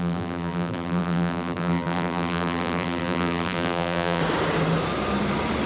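A stream of bicycles riding past on a city street: a steady rush of outdoor noise, with one short high ring about two seconds in.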